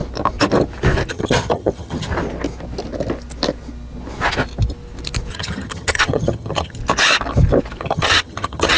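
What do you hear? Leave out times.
Screws being backed out of a satellite LNB's metal housing with a DeWalt cordless driver: a long run of irregular clicks and scrapes as the bit works the screws and the housing is handled.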